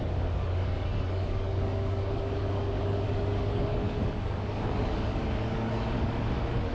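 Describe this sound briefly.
Motorcycle engine running steadily under way.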